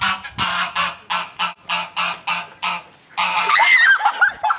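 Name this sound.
goose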